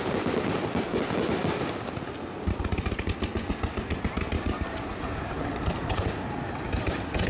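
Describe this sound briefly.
Fireworks display: aerial shells bursting over a crackling cascade of sparks.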